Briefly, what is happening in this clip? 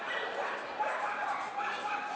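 Dogs barking and yipping again and again over a constant murmur of people talking in a crowded show hall.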